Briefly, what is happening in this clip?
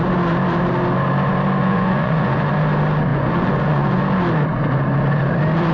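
Dirt modified race car's V8 engine running hard, heard from inside the cockpit.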